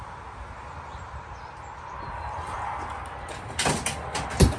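Steady low background rumble, then about four seconds in a few sharp knocks and clunks, the last one the loudest.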